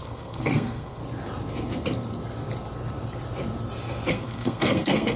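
Beef back ribs sizzling faintly over charcoal on a Weber kettle grill, with a few sharp clicks of metal tongs against the grate and ribs near the end.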